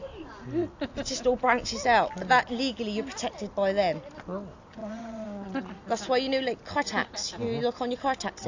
Efford Walk One: About the Showmans Guild - About the Showmans Guild
Plymouth, UK, 14 September 2010, 18:25